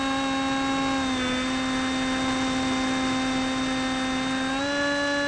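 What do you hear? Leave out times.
Model airplane's motor and propeller in flight, heard close up from a camera under the wing: a steady droning note with wind rush.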